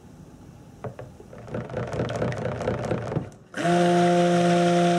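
Handheld stick blender mixing mica into cold process soap batter in a plastic jug, working it to a light trace. Irregular churning with clicks starts about a second in, then a little before four seconds it becomes a loud, steady motor hum.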